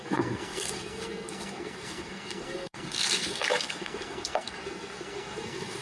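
Chunks of cut potato dropping into a pot of water, with a few short sharp splashes, the loudest between about three and four and a half seconds in.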